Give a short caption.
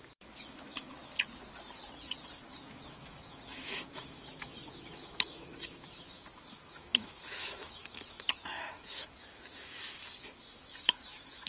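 Close-up eating sounds: roasted chicken being torn apart by hand and chewed, with irregular sharp clicks, smacks and crackles at varying loudness. A steady faint high hiss runs underneath.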